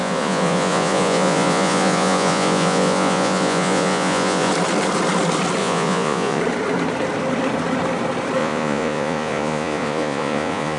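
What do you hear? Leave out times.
Homemade electric feed chopper grinding apples into pulp: a steady motor hum under a rough grinding rattle.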